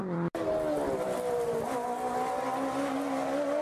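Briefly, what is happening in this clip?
Race car engines revving hard and rising and falling in pitch through gear changes as one car after another takes the bends, with some tyre squeal.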